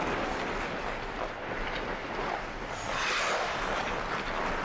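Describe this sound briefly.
A team of ice hockey skates carving and scraping across the ice in hard sprints, as a rushing hiss.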